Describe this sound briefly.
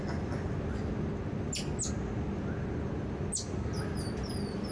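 Cotton-top tamarins calling with sharp, very high chirps.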